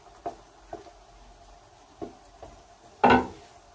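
Wooden spatula tapping and scraping in a non-stick frying pan while spreading beaten egg over leeks. A few soft taps come first, then louder knocks against the pan about three seconds in and again near the end.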